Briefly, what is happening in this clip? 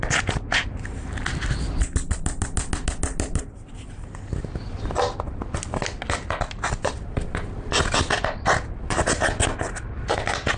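Pressed eyeshadow being scraped and crumbled out of a palette's pans with a thin plastic pick, a fast run of scratchy scrapes and clicks.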